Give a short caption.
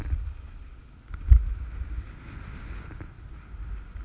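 Wind buffeting an action camera's microphone during a ski run, an uneven low rumble, with the hiss and scrape of skis on packed snow.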